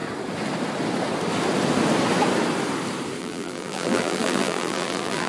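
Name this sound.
waves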